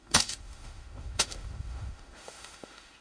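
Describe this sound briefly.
Nylon tent being pulled out and shaken open.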